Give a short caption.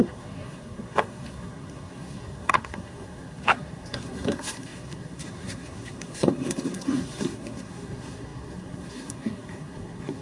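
Small clicks, taps and rubbing of plastic and metal parts as a model steam locomotive and its tender are handled and their wire connector is plugged together.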